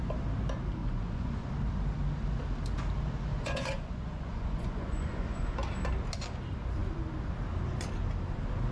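Stainless steel tongs clinking against steel food trays and a ceramic bowl as a bowl of noodle soup is dished up: a scattered series of short clinks. Under it runs a steady low rumble of road traffic.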